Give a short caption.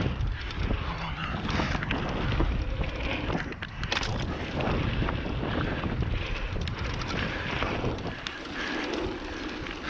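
Wind buffeting a GoPro microphone while a mountain bike rolls fast over a dry dirt jump line, its tyres rumbling on the dirt. Irregular knocks and rattles come through as the bike hits the bumps and landings.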